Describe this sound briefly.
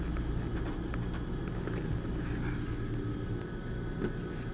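Steady low hum of running equipment, with a few faint light clicks as cables and cases are handled.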